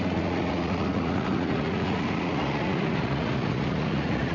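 Vehicle engine running steadily at road speed, with a low hum under continuous road noise.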